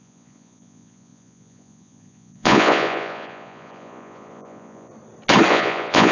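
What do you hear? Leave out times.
Tavor bullpup rifle firing at an outdoor range.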